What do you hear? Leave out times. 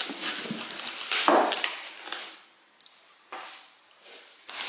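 Cardboard box flaps being opened and pushed about by gloved hands: irregular scraping and rustling of cardboard.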